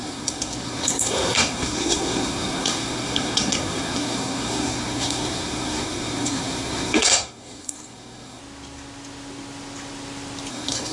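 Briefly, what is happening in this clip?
Small metal clicks and taps of tiny screws, tweezers and a screwdriver against the metal chassis of a Rolleiflex Automat TLR as screws are fitted.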